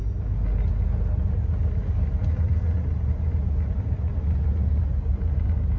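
Steady low rumble of a moving passenger sleeping car heard from inside: the train running on its rails, with a few faint clicks.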